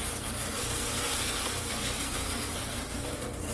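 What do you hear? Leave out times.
Steady hiss of small amaranth seeds and chaff sliding and spilling across a tray, over a low steady hum.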